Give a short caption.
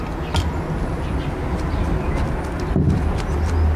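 Steady low outdoor rumble.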